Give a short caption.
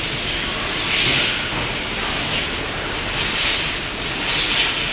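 Machine-shop noise from a running CNC and robot cell: a steady hiss with several louder swells of hissing.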